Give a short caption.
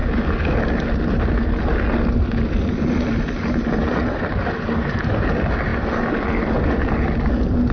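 Mountain bike rolling along a dirt trail: a steady rush of tyre noise on the dirt and wind on the microphone.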